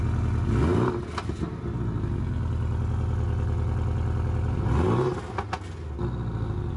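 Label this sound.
car engine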